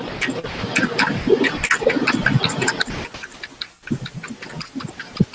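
A whiteboard duster being wiped across a whiteboard, faint, with a quick irregular patter of small clicks and soft rubbing that thins out about halfway through.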